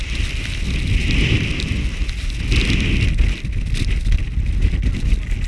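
Gusting snowstorm wind buffeting a GoPro Hero4 Silver's microphone: a loud, uneven low rumble, with a higher hiss swelling twice.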